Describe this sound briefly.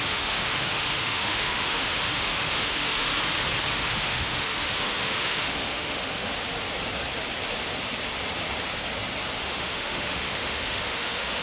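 Waterfall pouring off a rock ledge into a plunge pool: a steady rushing splash.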